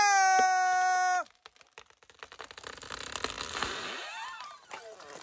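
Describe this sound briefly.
Large chainsaw cutting through a redwood's trunk in the felling cut.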